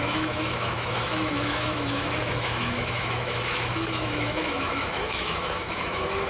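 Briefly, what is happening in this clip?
A quiet single-line tune.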